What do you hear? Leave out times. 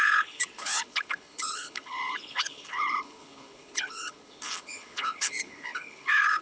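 Eurasian bullfinch singing: a rambling run of short, irregularly spaced creaky notes, likened to creaking metal, mixed with brief whistles and a few gliding notes.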